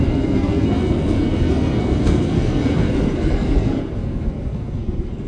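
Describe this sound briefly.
Train of rail tank wagons passing close by, with a steady loud rumble of wheels on rails.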